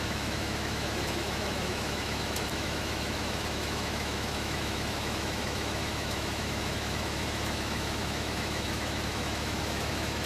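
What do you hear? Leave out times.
Off-road 4x4's turbo engine idling steadily with the vehicle standing still.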